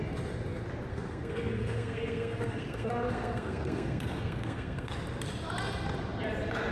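Table tennis rally: a plastic ball clicking repeatedly off the rackets and the table, with the hall's echo behind it.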